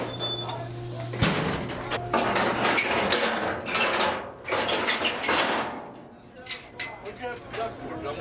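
Steel bison-handling chute and alley pens clanging and banging, with repeated metallic knocks and a loud bang about a second in. A steady low hum stops abruptly at that bang.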